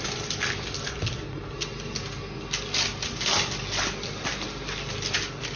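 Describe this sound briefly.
Fingers pressing and patting soft yeast dough flat in a round baking tray.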